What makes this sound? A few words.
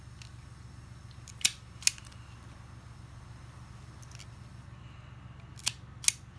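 wire stripper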